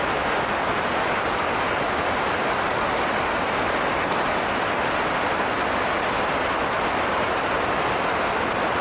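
Steady, even rainforest background noise with a thin, constant high-pitched insect tone above it.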